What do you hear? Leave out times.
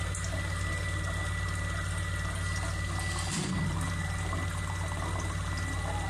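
Purified water from a reverse osmosis purifier running into a large plastic bottle as it fills, with small drips and trickles over a steady high tone.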